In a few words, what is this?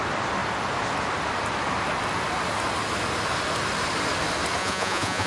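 traffic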